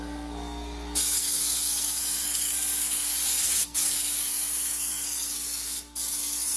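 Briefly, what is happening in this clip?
Air-powered spray gun on a bottle of Raptor Liner bedliner spraying.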